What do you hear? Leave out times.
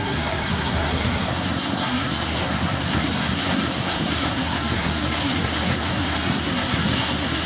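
Terex RH170 hydraulic mining shovel's diesel engine running steadily under load as it digs into the face and lifts a full bucket, a loud, even drone.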